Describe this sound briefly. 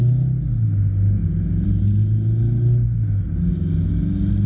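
Turbocharged four-cylinder race car engine revving up and down as the car rolls slowly.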